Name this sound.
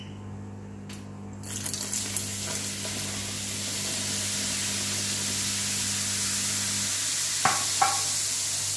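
fizzing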